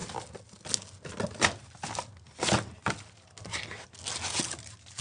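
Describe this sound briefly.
A 2020 Topps Chrome Sapphire trading-card box and its pack wrapper being torn open, with a run of irregular sharp rips and crinkles of the wrapping.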